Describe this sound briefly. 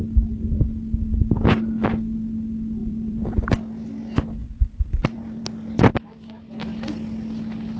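A steady low hum, with scattered clicks and knocks.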